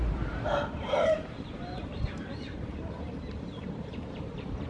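A chicken calling: two loud calls close together about a second in, then fainter, shorter calls.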